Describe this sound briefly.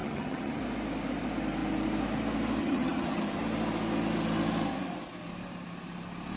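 JCB backhoe loader's diesel engine running under load while the front bucket pushes and carries soil, growing louder as the machine comes closer.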